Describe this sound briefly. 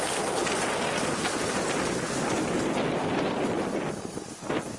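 Miniature steam locomotive blowing steam from its open cylinder drain cocks as it moves off.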